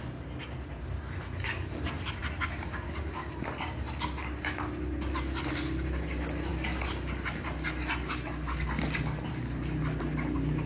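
Chinese Crested puppies playing with toys on a tile floor: panting, with many small clicks and scuffles throughout.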